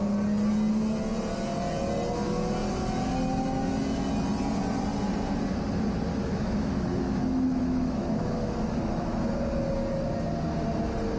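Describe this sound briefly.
BMW M3 race car's engine heard from inside the cockpit under full racing load.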